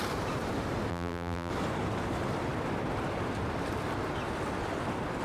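Gentle surf washing and breaking against the mossy rocks of the shoreline in a steady wash, with some wind on the microphone.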